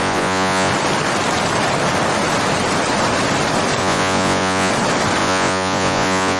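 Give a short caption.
Steady rain falling, an even hiss of many drops that keeps the same level throughout.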